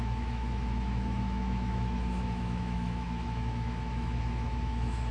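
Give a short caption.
Steady background hum in a small room, with a thin high whine held at one pitch and a few faint ticks.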